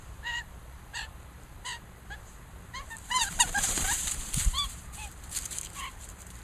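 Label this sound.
magpie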